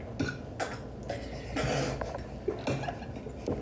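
Metal forks clicking and scraping against plastic takeout containers while eating: several short sharp clicks spread through, with a brief rustle about two seconds in.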